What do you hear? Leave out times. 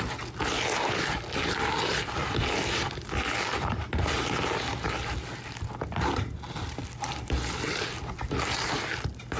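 Soft ground-hazelnut cookie dough being stirred and scraped around a bowl: irregular scraping strokes with no motor running.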